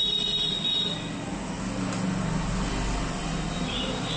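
Pliers working at the crimped metal tabs of a rotary potentiometer's casing to pry it open. A thin high squeal sounds in the first second, and a low rumble follows through the middle.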